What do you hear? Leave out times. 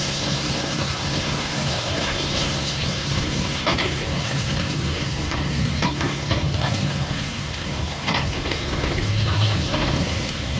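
A stuffed puri deep-frying in hot oil in a kadai, sizzling steadily with scattered pops and crackles. A slotted spoon presses it and ladles oil over it.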